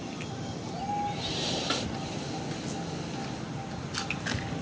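Steady outdoor background with a brief rustle about one and a half seconds in, a single sharp click near two seconds, and a few fainter clicks near the end.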